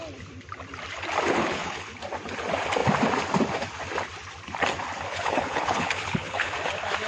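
Water splashing and sloshing unevenly as a fishing net is hauled in by hand, louder from about a second in, with a sharp knock about four and a half seconds in. A low, steady thrum runs underneath.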